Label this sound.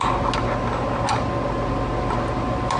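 transmission parts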